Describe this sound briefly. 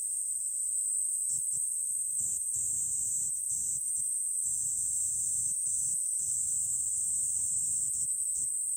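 Insects trilling in the trees in one unbroken high-pitched drone, with a low rumble that comes and goes beneath it.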